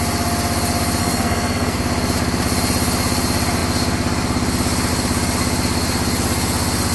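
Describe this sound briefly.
Sawmill band saw running steadily as a crooked mahogany log is fed through its blade, giving a constant machine drone with steady tones.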